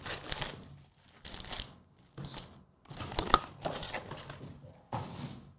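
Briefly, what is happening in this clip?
Trading-card packaging being torn open and crinkled by hand: the hobby box and its foil pack wrappers, in several crackling bursts with short pauses between them.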